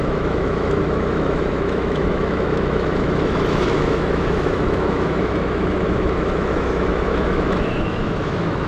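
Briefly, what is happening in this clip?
Honda scooter's engine running steadily at low road speed, heard from the rider's seat, along with road noise.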